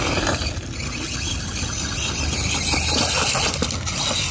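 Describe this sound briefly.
Redcat Volcano EPX RC monster truck with a Hobbystar 3500KV brushless motor on 3S, driven over railroad ballast: the electric motor whines while the tires scrape and fling loose gravel.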